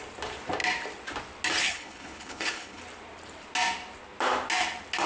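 A metal spoon stirring onions and tomatoes in a large metal pot, scraping and knocking against the pot in about seven separate strokes. Several strokes leave a short metallic ring.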